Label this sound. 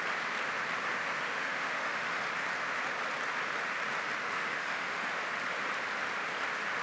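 audience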